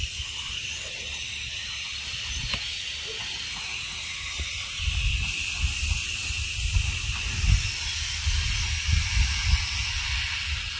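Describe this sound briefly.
Steady high-pitched insect chorus hissing throughout.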